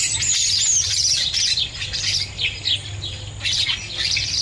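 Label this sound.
birds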